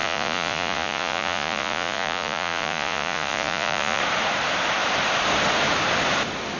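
Sea surf breaking and washing over rocks, a steady rushing wash that swells louder toward five and a half seconds in, then drops off abruptly.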